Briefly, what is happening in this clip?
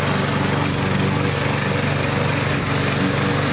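Weibang petrol rotary lawnmower engine running steadily as it is pushed across the lawn cutting grass.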